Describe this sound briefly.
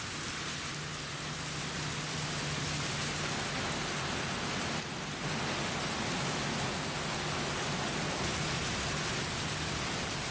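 Heavy rain pouring down steadily, a dense even hiss, with a low steady hum underneath.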